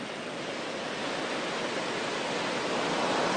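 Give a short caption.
Ocean surf breaking on a beach.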